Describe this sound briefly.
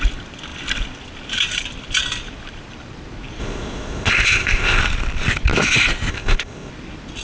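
Digging among rocks and wet sand: several short scrapes.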